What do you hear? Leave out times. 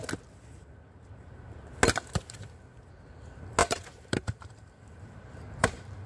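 Axe chopping into a log round to split firewood.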